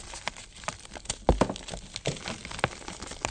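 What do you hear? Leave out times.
Chunks of gym chalk crushed and crumbled between the fingers into loose powder: irregular dry crunches and soft powdery crumbling, with a few sharp cracks along the way.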